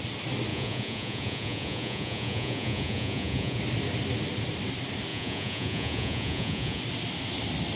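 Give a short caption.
Waterfall pouring onto rock and into a pool: a loud, steady rush of falling water.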